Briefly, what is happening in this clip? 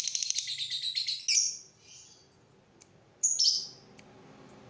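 Lovebird giving its long 'ngekek' chatter, the prized extended trill of a fighter lovebird.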